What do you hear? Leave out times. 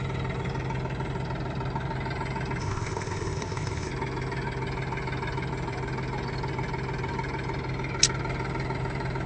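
Sonalika tractor's diesel engine held at raised revs with the tractor bogged in mud under a loaded trolley.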